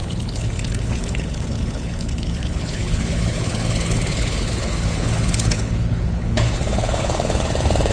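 Street ambience dominated by a steady, low, rattling engine rumble from motor traffic.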